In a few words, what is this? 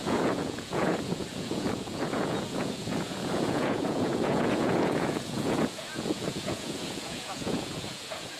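wind noise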